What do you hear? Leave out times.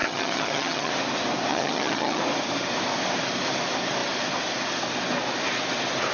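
Petrol-engine pressure washers running steadily, with the hiss of high-pressure water spray against a truck.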